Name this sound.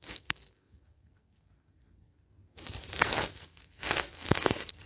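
cat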